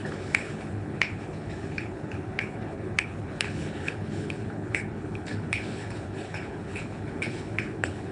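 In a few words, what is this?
clicks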